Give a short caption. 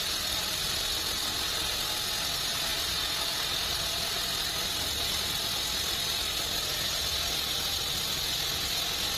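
Homemade band sawmill running steadily: an even, high hiss that never lets up.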